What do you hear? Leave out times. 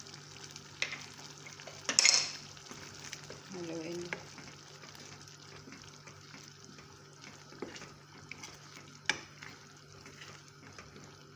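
A wooden spoon stirring a pot of mashed fava beans for ful medames, with scattered sharp knocks of the spoon against the aluminium pot over a steady simmering sizzle.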